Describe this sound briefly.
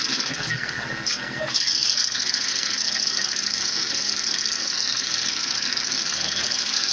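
A small tractor's engine running with the rapid, steady clatter of a three-point-hitch sickle bar mower's reciprocating knife cutting grass.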